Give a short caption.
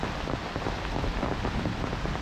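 Heavy monsoon rain falling steadily: a dense, even hiss with many individual drops striking close by.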